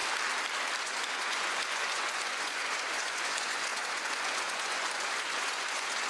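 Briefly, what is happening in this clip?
Audience applauding, a steady, dense clapping that holds at one level.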